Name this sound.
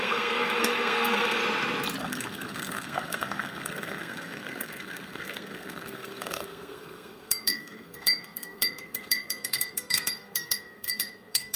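pouring water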